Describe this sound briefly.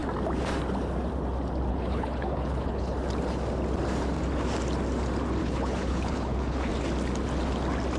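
Wind rumbling on the microphone over the steady wash and lapping of a choppy river.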